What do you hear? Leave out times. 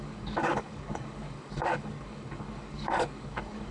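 Chef's knife slicing black olives in half on a cutting board.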